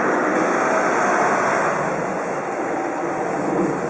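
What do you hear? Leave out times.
Outdoor town ambience: a steady hum of distant road traffic.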